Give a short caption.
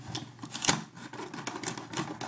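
Duct tape being handled and cut by hand: irregular crackles, clicks and snips as strips are peeled, folded and pressed. A steady low hum runs underneath.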